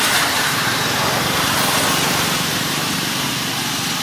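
An engine running steadily with a low, even hum, easing off slightly near the end.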